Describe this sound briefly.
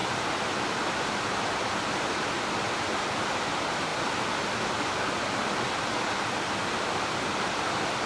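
Steady rush of flowing river water, an even hiss that does not change.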